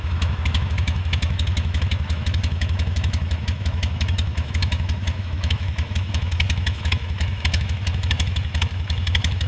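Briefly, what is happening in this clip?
Harley-Davidson Sportster's air-cooled V-twin running at idle with a fast, even low pulse.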